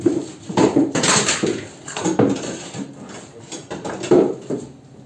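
Kitchen tongs knocking and scraping against a glass pickle jar and a glass plate as pickles are lifted out, several irregular clinks and clatters with the loudest one about four seconds in.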